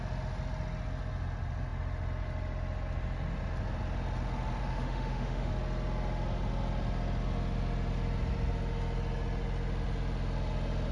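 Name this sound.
truck engine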